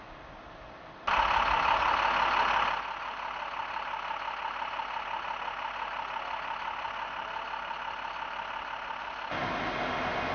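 A vehicle engine running steadily. It comes in suddenly and loud about a second in, eases off a second or so later, and steps up again near the end.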